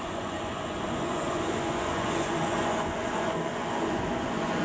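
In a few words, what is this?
freight train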